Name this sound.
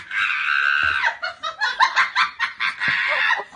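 laughter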